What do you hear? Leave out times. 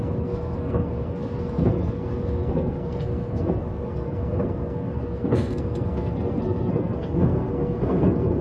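JR Kyushu 783 series electric train running at speed, heard from inside the motor car KuMoHa 783-7: a steady rumble of wheels and motors with a constant hum-like tone.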